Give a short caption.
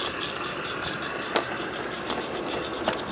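Small live steam garden-railway train running on its track.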